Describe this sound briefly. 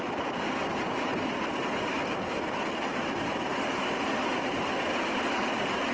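Zillertalbahn narrow-gauge diesel railcar running along the track, heard from on board. It makes a steady, even running noise with a faint steady tone underneath.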